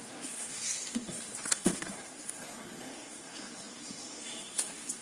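Light rustling and a few scattered soft clicks of flat plastic basket-weaving wire worked between the fingers as a knot is pulled tight.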